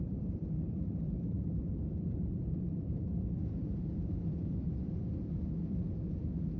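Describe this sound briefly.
Airbus A321 cabin noise during the takeoff roll: a steady, loud, deep rumble of the jet engines at takeoff thrust and the wheels on the runway, heard through the cabin wall.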